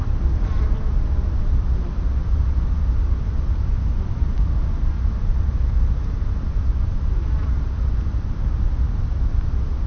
La Crau, Saint-Martin-de-Crau, Frankreich - La Crau. Insects, birds and an aeroplane
Soundscape of the Crau, an arid stony desert area. Unfortunately also close to Marseille airport... otherwise it would just be insects and birds.
Binaural recording. Artificial head microphone set up on a stone heap. Microphone facing north east. Recorded with a Sound Devices 702 field recorder and a modified Crown - SASS setup incorporating two Sennheiser mkh 20 microphones.
17 October 2021, 13:04